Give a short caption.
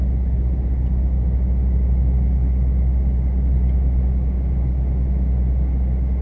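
DAF CF 400 truck's diesel engine and tyre noise heard from inside the cab while driving, a steady low drone.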